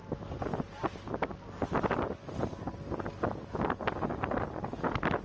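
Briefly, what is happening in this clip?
Wind buffeting the microphone aboard a small motorboat under way at sea, with the boat's engine running steadily underneath and water rushing along the hull.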